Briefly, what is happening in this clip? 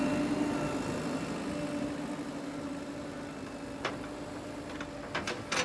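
JCB 3DX backhoe loader's diesel engine running steadily under load as the backhoe digs and loads mud, with a few sharp clanks.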